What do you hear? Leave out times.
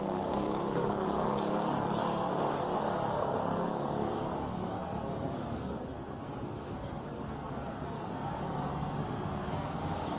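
Steady hum of road traffic with a few faint high chirps from Eurasian tree sparrows.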